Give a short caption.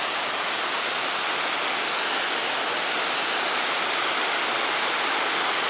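Mountain stream cascading over granite boulders.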